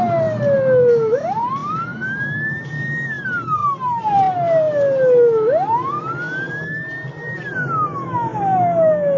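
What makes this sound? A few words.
police siren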